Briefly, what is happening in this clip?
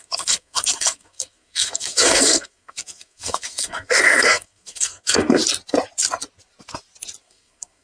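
Close-miked chewing and tearing of meat and soft marrow from braised bones, in short irregular bursts with brief pauses between.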